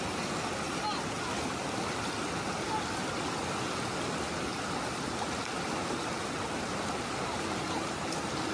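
Shallow rocky river flowing steadily, a continuous rush of water over stones, with a few faint splashes from children wading in it.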